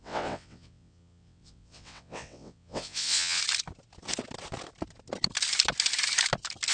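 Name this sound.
spray paint can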